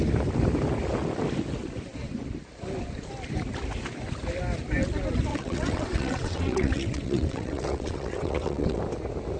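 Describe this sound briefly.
Wind buffeting the microphone over small waves lapping at a sandy shore, with scattered voices of people chatting nearby.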